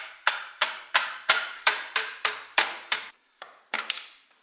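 Hammer blows on the steel parts of a Toyota FJ40 front bench seat, about ten regular strikes at roughly three a second, each with a short metallic ring, then a few lighter taps near the end.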